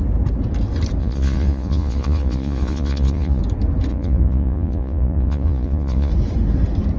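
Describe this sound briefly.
A man chewing a mouthful of veggie burger, with short clicks and crinkles from the burger's paper wrapper, over a steady low rumble inside the car.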